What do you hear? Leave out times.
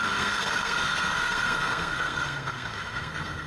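Suzuki Bandit 600S inline-four motorcycle engine accelerating under load, its pitch climbing and dropping sharply at each upshift.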